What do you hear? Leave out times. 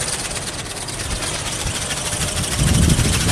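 RC ornithopter's small brushless motor and gear drive running steadily as it flaps overhead.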